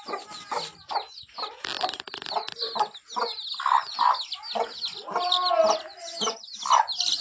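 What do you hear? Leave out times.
Kadaknath chicks peeping continuously in rapid, high calls, with the hen clucking.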